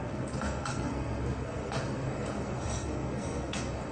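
A hand can opener being worked into the top of a metal can of evaporated milk, with a few sharp clicks and faint metal squeaks and scrapes as the blade bites into the tin. A steady low hum runs underneath.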